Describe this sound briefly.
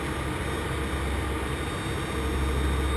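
C-130 Hercules turboprop engines droning steadily with a deep hum, with rushing air noise, heard from inside the cargo hold with a door open.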